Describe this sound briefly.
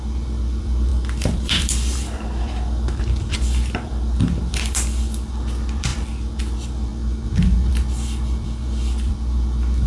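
Light clicks and taps at irregular intervals as a diamond painting drill pen picks up resin drills from a tray and presses them onto the canvas.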